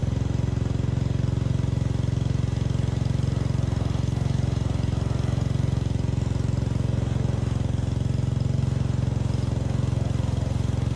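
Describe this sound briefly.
Gas pressure washer's small engine running at a steady speed.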